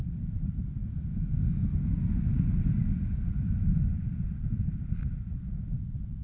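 Wind buffeting an action camera's microphone in flight under a tandem paraglider: a steady low rumble.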